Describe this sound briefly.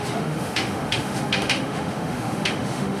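Chalk writing on a blackboard: irregular sharp taps and short scrapes as the letters are formed, over a steady room hiss.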